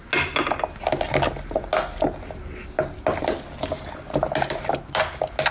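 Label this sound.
dishes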